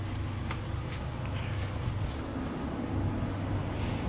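Steady low rumble of vehicle noise, with a couple of faint clicks about a second in.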